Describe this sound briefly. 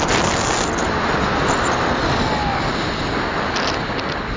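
Airflow rushing over the onboard camera of a Firstar 2000 FPV plane gliding low over grass.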